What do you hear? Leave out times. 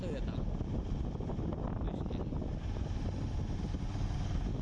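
Steady engine and road rumble heard from on board a small moving vehicle, with constant jolting rattle.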